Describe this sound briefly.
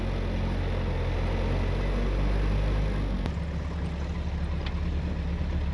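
A vehicle engine running steadily as it drives.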